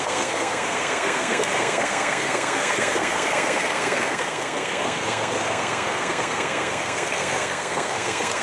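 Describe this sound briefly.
Shallow river flowing over stones, a steady rush of moving water picked up right at the water's surface.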